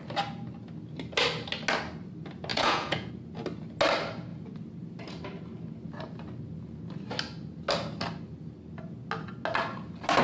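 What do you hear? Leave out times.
Scissors and snips cutting through the edge of white plastic armor pieces: irregular crisp snips and crunches.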